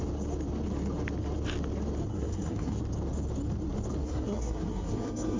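Car cabin noise while driving: steady engine and tyre rumble, with a few brief clicks about one and a half seconds in.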